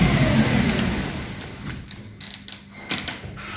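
A machine running down, its pitch falling and its level fading over the first second or two. Then come scattered light clicks and knocks over a faint steady hum.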